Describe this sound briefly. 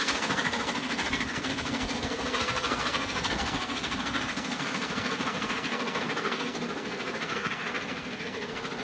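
LMS Royal Scot class 46100, a three-cylinder 4-6-0 steam locomotive, running with its train.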